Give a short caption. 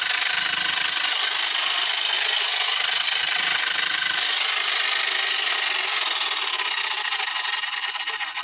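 Corded electric rotary hammer breaking rock, running steadily with a high motor whine.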